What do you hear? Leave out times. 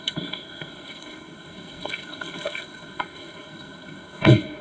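Canoe being paddled: faint water trickling and dripping with the strokes, and a few small taps.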